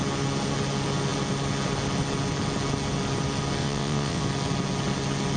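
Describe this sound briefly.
Quicksilver MX ultralight's engine running steadily in level flight, an unchanging drone heard over a constant rush of air.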